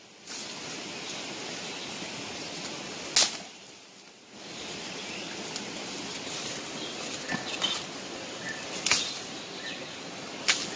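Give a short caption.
Footsteps brushing through dry leaves and undergrowth, with a series of sharp cracks of twigs and stems, over a steady hiss.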